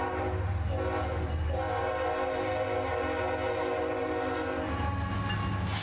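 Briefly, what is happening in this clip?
Freight train approaching and passing, led by Norfolk Southern ES44AC 8114.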